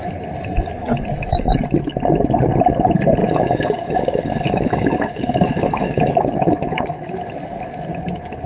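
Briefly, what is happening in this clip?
Underwater water noise.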